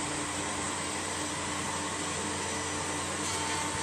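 Dongteng F371 soft-forming edge banding machine running steadily: a continuous motor hum with several held tones over a broad noisy whir as a panel feeds through.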